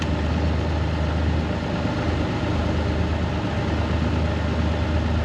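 Side-by-side utility vehicle's engine running at low speed with a steady low drone, heard from aboard the vehicle.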